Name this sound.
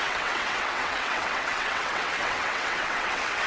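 applause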